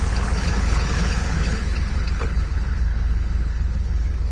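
Rain falling on a car's roof and windshield over a steady low engine rumble, heard inside the car's cabin, with a few small drop ticks early on.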